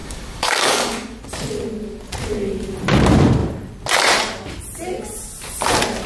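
A group clapping and stomping a slow body-percussion pattern: a clap about half a second in, a heavy foot stomp about three seconds in, then two more claps.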